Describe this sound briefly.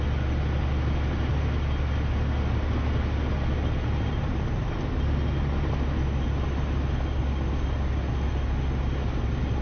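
Semi truck's diesel engine and road noise, a steady low drone while driving.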